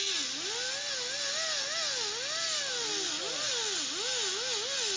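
Die grinder with a sanding disc whining against a brake rotor spinning on a brake lathe, its pitch wavering up and down as it bogs and recovers under hand pressure, over a hiss of abrasion. It is putting a non-directional swirl finish on the freshly machined rotor surface to break up the record-groove lathe finish. The grinder cuts off at the very end.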